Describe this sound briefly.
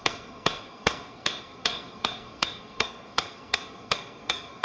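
Blacksmith's hand hammer striking a red-hot steel bar on an anvil.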